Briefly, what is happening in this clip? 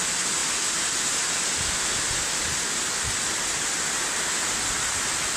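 Heavy rain falling steadily onto floodwater, an even hiss that stays at one level.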